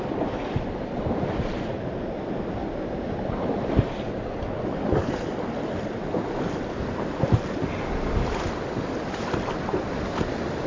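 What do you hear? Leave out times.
River water rushing steadily, with short sharp clicks scattered throughout.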